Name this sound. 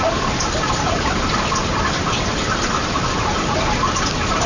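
background noise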